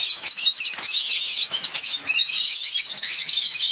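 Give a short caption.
A colony of lovebirds chattering and shrieking together in a dense, unbroken high-pitched chorus. Wings flutter and sharp knocks and rattles sound now and then as the birds are handled in a small wire cage.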